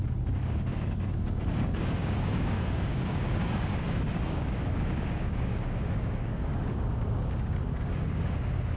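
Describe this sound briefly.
Motorcycle engine running steadily at cruising speed, under heavy wind rush on the microphone.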